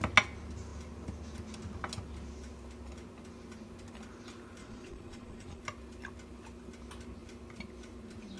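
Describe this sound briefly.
A metal table knife clicking and scraping against a roasted marrow bone and a ceramic plate.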